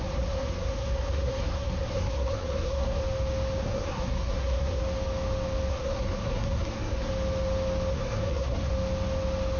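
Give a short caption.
A steady, unwavering hum at one pitch, over a low rumble.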